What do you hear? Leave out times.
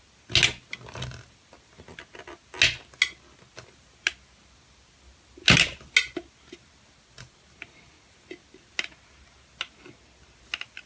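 Metal tongs clicking, tapping and scraping against a rigid clear plastic box as they pry at a device wedged inside. Scattered small clicks come with three louder knocks spread through it.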